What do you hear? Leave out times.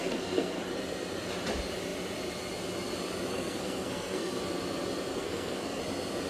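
Eufy X10 Pro Omni robot vacuum-mop running on its cleaning run, a steady whir of its suction fan with faint high whine tones, vacuuming a carpet mat.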